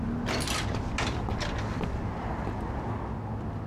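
A few faint clicks and knocks over a low, steady background, with a brief rustle about half a second in and the sharpest click about a second in.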